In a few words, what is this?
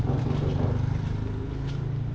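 motorcycle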